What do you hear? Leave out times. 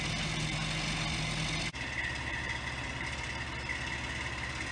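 Mobile crane's engine running steadily while the crane holds its hook and lifting sling.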